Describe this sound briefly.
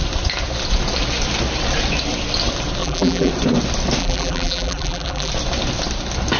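Chicken pieces frying in hot oil in a wok, sizzling steadily, with a few brief louder crackles.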